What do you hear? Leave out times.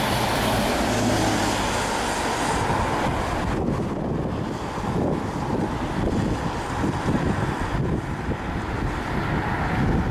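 A Class 66 diesel freight locomotive with its two-stroke V12 engine draws slowly closer at the head of a freight train. It is heard against steady road-traffic noise and gusts of wind buffeting the microphone.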